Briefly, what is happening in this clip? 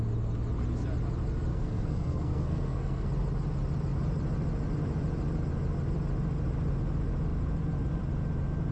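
Small helicopter's engine and rotor running on the ground, heard from inside the cabin.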